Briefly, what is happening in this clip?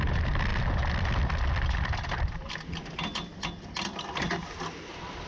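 Buckeye Dragonfly powered parachute's engine and propeller running loud with a low rumble.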